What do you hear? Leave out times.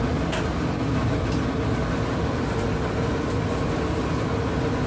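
Gas stove burner running steadily under a pot of heating oil and sugar.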